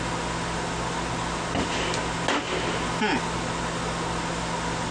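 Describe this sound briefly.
RV rooftop air conditioner running on low cool, its fan blowing steadily over a low hum as the compressor runs.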